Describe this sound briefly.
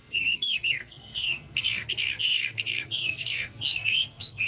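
Chinese hwamei (Garrulax canorus) singing loudly.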